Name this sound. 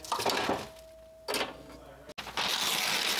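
paper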